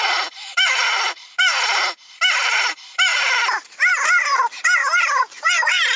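A man screaming in high, strained falsetto, in about eight separate bursts: the first few fall in pitch, and the later ones warble quickly up and down.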